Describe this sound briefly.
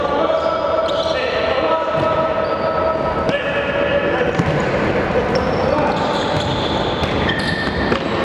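Futsal ball being kicked and bouncing on a wooden sports-hall floor amid indistinct players' voices, all echoing in the large hall.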